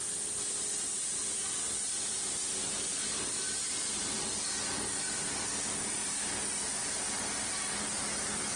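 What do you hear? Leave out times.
GT6/12 steel wire straightening and cutting machine running, drawing wire off the coil through its straightening unit: a loud, steady high-pitched hiss over a low machine hum.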